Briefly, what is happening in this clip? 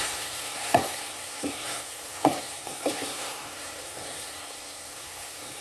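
Ridge gourd pieces being stirred into frying masala with a wooden spoon in a steel pot: a steady sizzle with scattered knocks of the spoon against the pot.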